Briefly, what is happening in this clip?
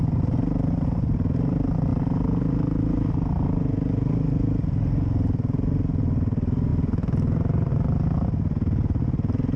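Dirt bike engine running under load on a trail, its revs rising and falling over and over with the throttle and gear changes.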